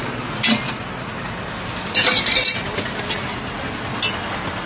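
Metal utensils clinking against steel pots and a flat griddle: scattered clinks, with a quick run of them about two seconds in and a ringing clink near the end, over a steady low background noise.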